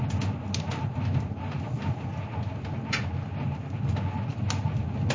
Furnace Burning
burning, stove, Furnace, ignite, fire